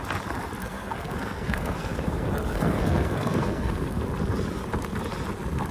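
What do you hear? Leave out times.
Bicycle riding: tyres rolling over a rough surface with wind buffeting the microphone, and scattered clicks and rattles throughout.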